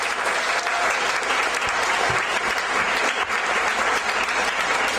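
An audience applauding: many hands clapping together in a dense, steady wash of sound.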